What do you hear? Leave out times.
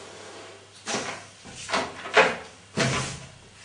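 Partly inflated latex balloon being handled, rubbed and stretched by hand, giving a string of short, irregular squeaks and rubbing sounds.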